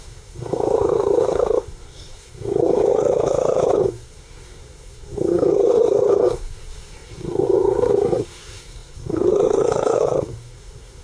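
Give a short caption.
Domestic cat purring steadily.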